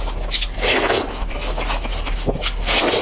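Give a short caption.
Close-up eating sounds: biting into and chewing a slice of watermelon, a run of irregular crunchy bites and chews.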